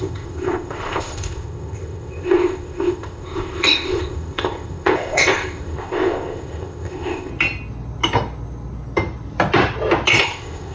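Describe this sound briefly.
Glass food jars clinking and knocking against each other and against the cabinet shelf and counter as they are taken down and set out, in irregular clinks and knocks, a few ringing briefly.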